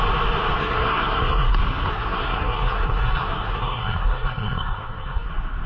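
Wind noise on a moving camera's microphone over a steady rumble and a hum of several steady tones, with one sharp click about one and a half seconds in.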